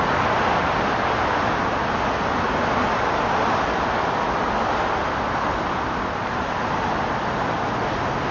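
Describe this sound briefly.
Steady rumble of vehicle noise.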